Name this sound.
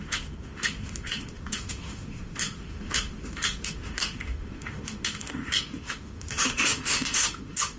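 chewing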